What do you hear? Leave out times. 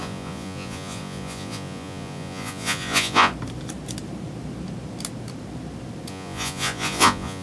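Trading-card packs and cards being handled on a table: faint, scattered clicks and snaps as packs are opened and cards sorted.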